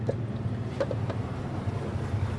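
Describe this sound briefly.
Hands washing a scraped pig's face in a metal basin of water: a few short wet slaps and splashes over a steady low machine hum.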